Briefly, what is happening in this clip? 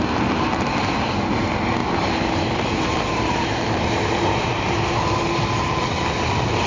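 Airbus A321 jet engines at takeoff thrust during the takeoff roll on a wet runway.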